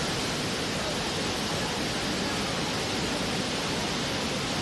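Waterfall sound: a loud, steady rush of falling water with no breaks.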